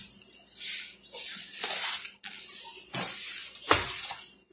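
Lettuce and leafy greens being handled, the leaves rustling in short bursts, with one sharp knock about four seconds in.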